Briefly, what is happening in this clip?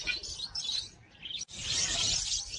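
Many small caged birds chirping and twittering at once, a dense high chorus.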